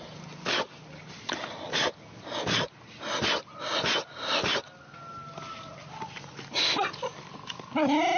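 Dog whining once near the end, a short high whine that wavers in pitch. Before it comes a run of about seven short, sharp knocks close to the microphone.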